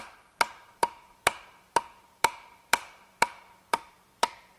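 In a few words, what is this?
hammering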